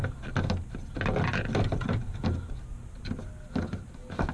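Plastic headlight bulb cover being fitted by hand onto the headlight housing of a Mercedes GL and twisted clockwise: irregular scraping and clicking of plastic on plastic, close up, with a couple of sharper clicks near the end.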